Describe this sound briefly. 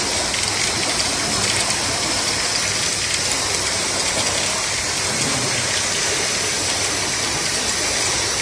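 Steady hiss of background noise with faint, indistinct voices in the background.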